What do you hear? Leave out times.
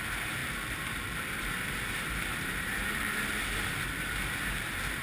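Ski-Doo 800 two-stroke snowmobile engine running at speed along a trail, its pitch rising and falling with the throttle, with wind noise on the microphone.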